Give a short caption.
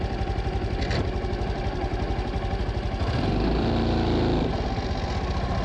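Honda CT125's single-cylinder four-stroke engine running steadily as the bike rides a rough dirt trail, with scattered knocks from bumps.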